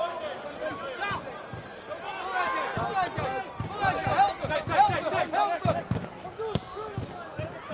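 Live pitch sound of a football match: many players and spectators calling and shouting at once, overlapping and fairly faint. One sharp knock stands out near the end.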